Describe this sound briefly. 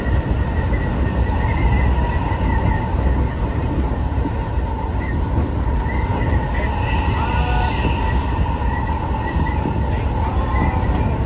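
Seibu 30000 series electric train running, heard from inside the front car: a steady rumble of wheels on rail.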